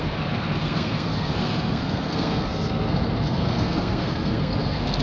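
Pickup truck driving slowly, its engine and road noise heard as a steady rumble from inside the cab.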